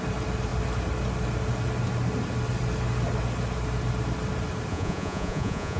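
Room tone: a steady low hum with an even hiss, with no distinct event.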